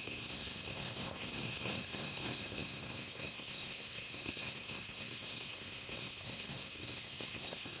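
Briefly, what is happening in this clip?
Jig grinder's high-speed spindle grinding inside a bore in a die plate, a steady high-pitched whine and hiss. The hole is being reground to correct its ovality and centre distance.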